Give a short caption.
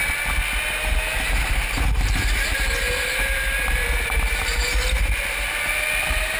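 Go-kart motor whining while racing.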